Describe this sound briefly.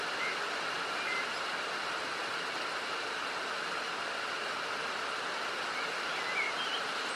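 Steady, even rushing of heavy rain and running water.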